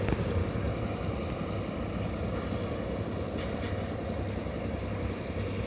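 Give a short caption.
Diesel-hauled train of oil tank wagons running away on the rails: a steady low rumble of the distant locomotive engine and the wheels, slowly fading.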